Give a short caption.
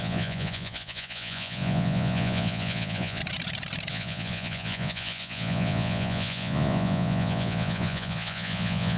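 The engine of a 1950 Ford F1 rat rod truck running with an uneven, pulsing low rumble.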